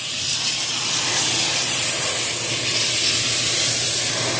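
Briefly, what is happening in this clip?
Steady spraying hiss, loud and continuous, with a low steady hum beneath it.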